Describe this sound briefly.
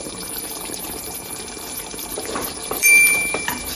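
Cream sauce with chicken and mushrooms simmering in a frying pan, with a soft steady hiss and small scattered pops.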